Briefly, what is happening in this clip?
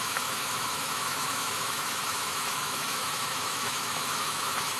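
Chicken broth with whole spices boiling hard in an aluminium pot on a gas stove: a steady bubbling hiss.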